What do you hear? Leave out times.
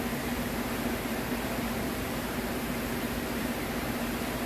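Steady mechanical hum and hiss of room noise, with one low, unchanging tone and no other events.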